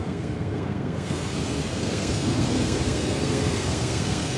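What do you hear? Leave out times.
Steady industrial machinery noise from a melamine paper impregnation and lamination line.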